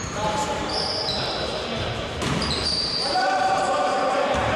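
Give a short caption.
Basketball bouncing repeatedly on a hardwood gym floor, with players' voices calling out, echoing in a large sports hall.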